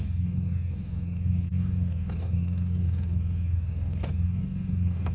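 A 1990 Mitsubishi Magna's engine running with a steady low hum as the car moves slowly, heard from inside the cabin, with a few sharp knocks and rattles from the body.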